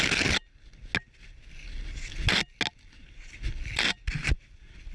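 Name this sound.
snow crunching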